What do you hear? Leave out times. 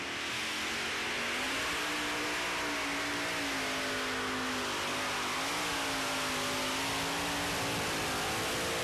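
Multi-engine unlimited-class pulling tractor with supercharged engines running flat out while pulling a weight-transfer sled.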